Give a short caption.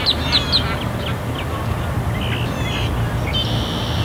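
Wild birds calling.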